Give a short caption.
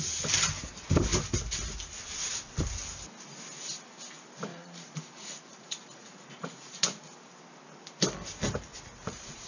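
Handling noise of a stack of rigid foam flotation blocks.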